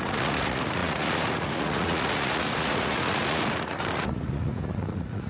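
Heavy wind rush on a microphone held outside a moving car's window, over the rumble of the car at road speed. About four seconds in it cuts to a lower, steadier road-and-engine rumble with much less wind hiss.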